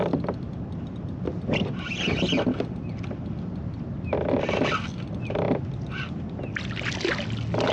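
A hooked sheepshead being reeled in beside a kayak: irregular bursts of splashing and line-handling noise, the strongest near the middle and near the end.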